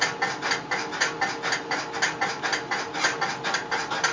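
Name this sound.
telephone relays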